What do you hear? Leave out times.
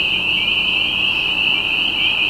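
A dense chorus of spring peepers: many short, high, rising peeps overlapping into one continuous shrill ringing.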